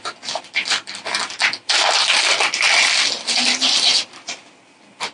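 Thin plastic shrink-wrap crinkling as it is picked open and peeled off a small deck of cards, at its busiest about two seconds in, then dying away with a single small click near the end.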